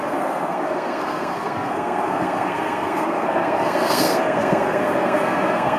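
Jet engines of an approaching Boeing 747 on final approach: a steady rumble and whine that slowly grows louder, with a brief hiss about four seconds in.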